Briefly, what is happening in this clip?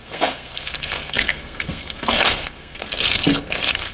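Plastic freezer bags crinkling and rustling in irregular bursts as they are handled.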